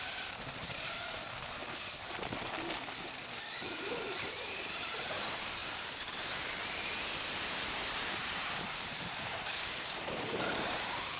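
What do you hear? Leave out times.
Electric motor and gear drive of a Tamiya TA-01 4WD RC car, heard from a camera riding on the car: a whine that rises and falls in pitch as it speeds up and slows, over a steady loud rush of tyre and vibration noise.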